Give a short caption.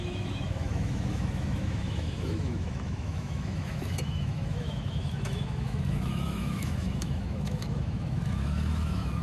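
Busy street ambience: traffic rumbling steadily, with background voices and a few sharp clinks of steel utensils.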